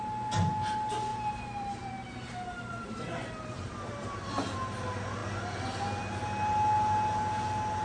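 A long, sustained siren-like tone that holds steady, slides slowly down in pitch over a few seconds, then rises back and holds again. A second, higher tone glides downward alongside it over a low steady hum, with a soft thump about half a second in.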